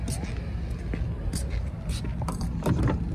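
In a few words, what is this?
car trunk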